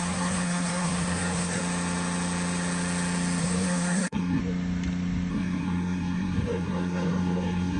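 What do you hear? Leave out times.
Shrimp-pond aeration machinery: a motor running with a steady low hum.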